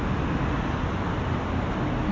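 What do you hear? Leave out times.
Steady city road traffic noise: a continuous hum of passing vehicles on an urban street.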